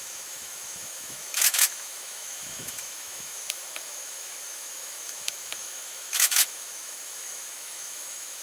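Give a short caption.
Forest insect chorus.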